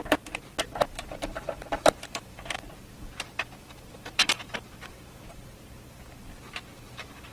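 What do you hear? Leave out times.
Irregular clicks, taps and light rattles of small hard parts being handled: plastic spacers, metal CPU-cooler mounting brackets and screws being picked up and set onto the motherboard's socket posts, with a few louder knocks.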